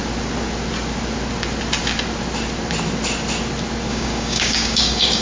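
Paprika being measured out of a plastic bag with a measuring spoon into a stainless steel bowl: soft rustles and light clicks, with a few louder crinkling scrapes near the end.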